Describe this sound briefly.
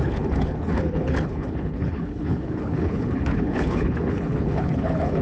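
Small passenger train running, heard from its open carriage: a steady low rumble of wheels on track with a few sharp clicks.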